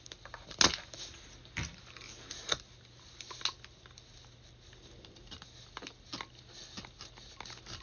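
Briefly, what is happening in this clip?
Plastic wrap on a Mini Brands capsule ball being slit and peeled off.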